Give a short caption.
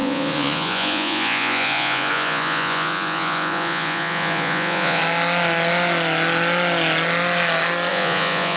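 Off-road 4x4 engine held at high revs, its wheels spinning in deep mud during a tow recovery.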